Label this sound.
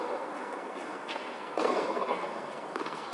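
tennis ball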